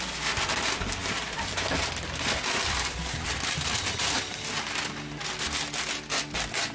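Baking paper being pulled off its roll out of the box and handled, rustling and crinkling, with a fast run of sharp crackles near the end.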